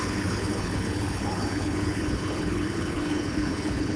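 Two Nice Robus sliding-gate motors running together off the remote, a steady mechanical hum. Both run at once because they are set up as master and slave.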